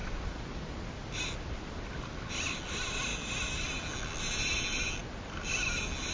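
Fishing reel buzzing in bursts: a short one, then two longer runs separated by a brief pause.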